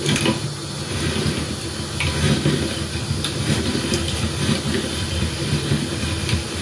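Hand-cranked pasta machine turning, its cutter rollers slicing a sheet of semolina dough into thin noodles: a steady rough rattle of the crank and gears, with a few sharp clicks.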